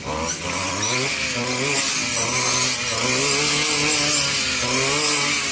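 Petrol brush cutter engine revving up about half a second in, then running at high speed as it cuts through grass and weeds, its pitch wavering slightly.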